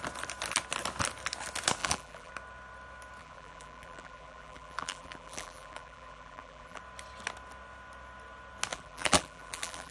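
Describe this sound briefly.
Plastic snack bags crinkling and crackling as they are handled and lifted, in several short bursts with quiet gaps between, over a faint steady high-pitched tone.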